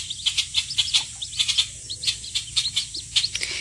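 Two-day-old Welsh Harlequin ducklings and a White Chinese gosling peeping: many short, high peeps in quick succession.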